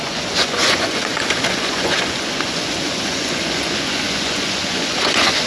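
Breaded fish pieces frying in oil in a small skillet on a propane camp stove: a steady sizzle with scattered pops and crackles, the loudest cluster about five seconds in.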